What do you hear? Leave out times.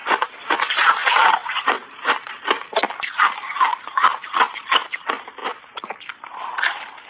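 Close-miked biting and chewing of a block of frozen blueberry ice coated in matcha powder.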